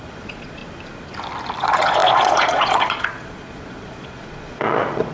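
Brewed espresso splashing from a moka pot's spout into a bowl of coffee for about two seconds as the pour finishes. About four and a half seconds in, one sharp knock as the metal moka pot is set down on the countertop.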